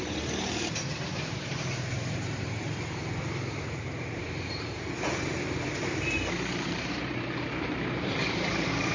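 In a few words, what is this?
motorcycle engine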